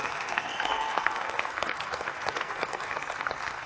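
Crowd and players applauding: many hands clapping at once in a dense, steady patter.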